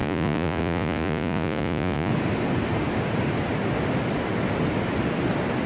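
Steady, even rushing noise with no distinct events, heaviest in the low range.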